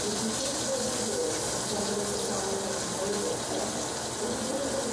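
Food sizzling steadily in a frying pan on a gas stove while it is stirred.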